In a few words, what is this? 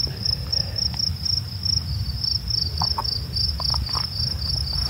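insects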